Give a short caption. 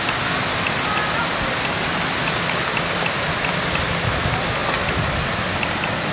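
Steady rush of river water spilling over a barrage weir and down its sloping concrete face.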